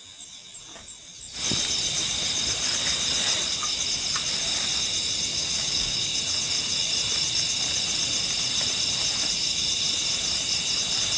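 Dense shrill chorus of night insects, starting abruptly about one and a half seconds in and then holding steady, with a regular pulse about twice a second.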